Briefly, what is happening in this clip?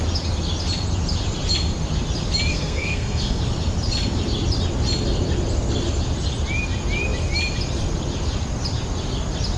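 Small birds chirping and twittering.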